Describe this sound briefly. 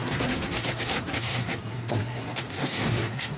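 Steel wire clinking and scraping against a steel wire mesh as a straight wire rod is worked through it by hand.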